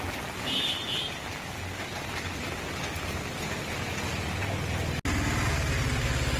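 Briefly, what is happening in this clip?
Steady rain falling onto a waterlogged road and puddles.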